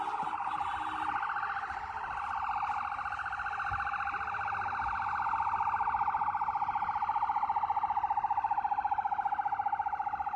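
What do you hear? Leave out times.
Police vehicle siren sounding continuously at a steady pitch with a fast warble.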